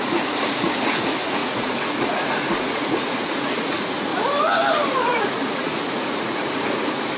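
Steady rushing of a fast-flowing river. About four and a half seconds in, a short call rises and falls once above it.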